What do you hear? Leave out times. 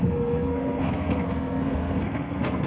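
JCB tracked excavator's diesel engine running steadily as the machine digs into loose earth, with a steady whine over the rumble.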